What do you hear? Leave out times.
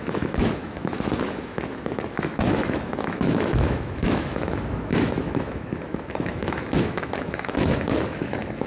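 Fireworks going off in quick, irregular succession: aerial shells bursting with bangs and crackling, many reports overlapping with no pause.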